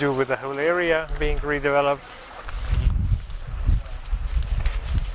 conversation with Andres Kurg and Ossi Kajas about history and trajectory of Baltijaam market